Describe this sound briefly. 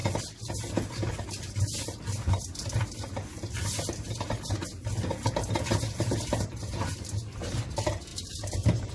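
Hands kneading and scrubbing makchang intestines with flour and coarse salt in a plastic colander, a continuous irregular squelch and rustle with the colander clattering against its bowl.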